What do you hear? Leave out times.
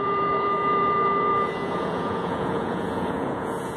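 A São Paulo Metro train stands at an underground platform, its equipment running with a steady hum and a continuous tone.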